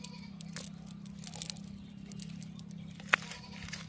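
Hands pulling water weeds out of a wet, muddy fishing net: scattered crackling, rustling and snapping, with one sharp click about three seconds in. A steady low hum runs underneath.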